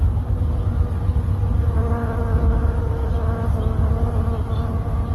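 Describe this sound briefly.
Bumblebee buzzing as it flies among flowers, its hum fading in and out as it moves.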